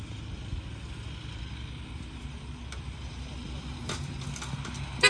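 Low, steady rumble of vehicle traffic and engines on the highway. A few sharp clicks come near the end, the loudest about five seconds in.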